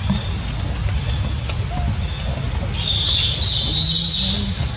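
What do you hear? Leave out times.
Outdoor ambience with a steady low rumble.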